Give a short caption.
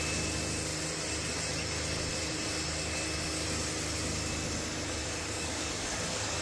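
John Deere tractor's diesel engine running steadily as the tractor drives along a road, heard from the driver's seat over a steady rush of wind.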